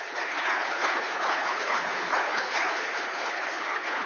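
Congregation applauding, a steady even clapping at moderate level.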